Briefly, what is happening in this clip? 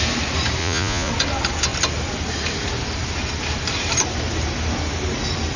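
A few sharp clicks and knocks of rowing-machine parts and tools being handled.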